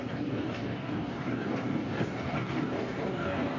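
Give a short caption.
Rail vehicle running along the track, its wheels clattering steadily over the rail joints.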